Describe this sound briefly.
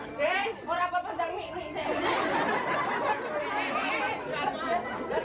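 Several people talking over one another in lively banter, with crowd chatter around them.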